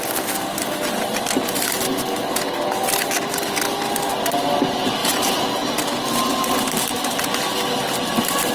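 Sheets of white paper being handled and folded into zigzags: soft rustling with many small, irregular crinkles and clicks as the creases are pressed.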